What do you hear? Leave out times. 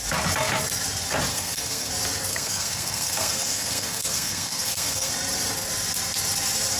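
Roasted coffee beans tumbling and clattering inside a turning stainless mesh roaster drum, over a steady hiss with sharp clicks now and then.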